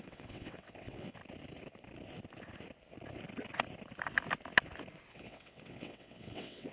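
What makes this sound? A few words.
snow crunching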